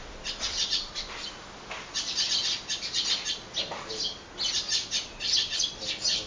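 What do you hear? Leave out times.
A small flock of Eurasian tree sparrows chirping around a feeder.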